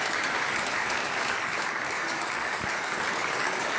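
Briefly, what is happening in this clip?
A large seated audience applauding steadily, a dense, even clapping.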